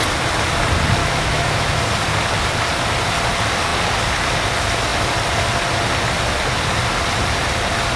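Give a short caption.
Steady wind noise on the microphone.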